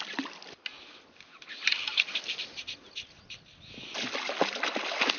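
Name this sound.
fish splashing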